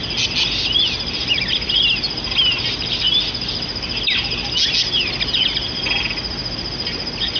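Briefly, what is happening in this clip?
Outdoor bush ambience.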